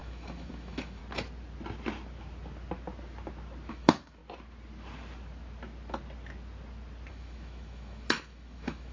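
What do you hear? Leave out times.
A toy box's cardboard and plastic packaging being worked open by hand.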